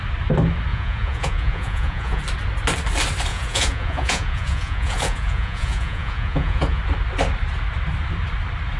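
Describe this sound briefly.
Handling of a cardboard trading-card box as it is unsealed and opened: many small clicks, scrapes and rustles, with a few louder knocks, over a steady low hum.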